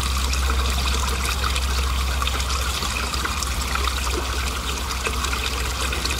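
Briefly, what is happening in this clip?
Low, steady rumble of an electric railcar of the Fukui Railway Nanetsu Line.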